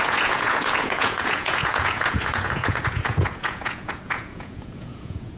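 Audience applause, a crowd clapping that thins out and dies away over about four to five seconds.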